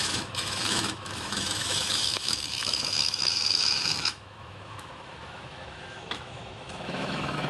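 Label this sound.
wood lathe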